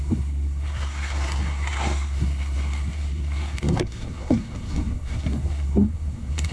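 A hooked bass splashing and thrashing at the surface beside an aluminium jon boat as it is reeled in, over a steady low hum. A sharp knock comes about four seconds in, followed by a run of short knocks and splashes.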